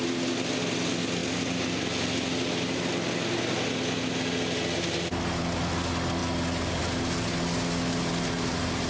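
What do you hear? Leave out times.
Cub Cadet Ultima ZTX zero-turn mower's engine running steadily while mowing, with a steady hum.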